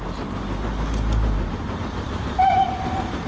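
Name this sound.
steam locomotive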